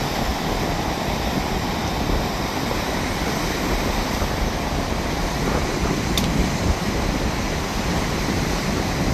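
Steady wash of ocean surf and wind with no break, and one sharp click about six and a half seconds in.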